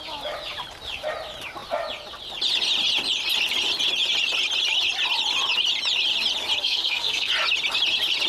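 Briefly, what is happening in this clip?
Chickens clucking.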